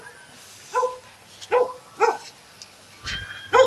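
A dog barking in short, separate barks, about five at uneven intervals.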